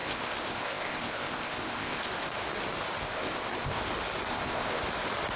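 Steady rushing of water, with a handful of faint clicks scattered through.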